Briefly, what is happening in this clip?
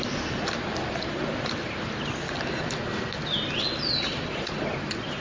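Eating sounds: sharp clicks of chopsticks against the bowl and chewing as rice and stir-fried pork are eaten.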